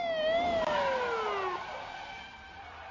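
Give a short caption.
A siren winding down.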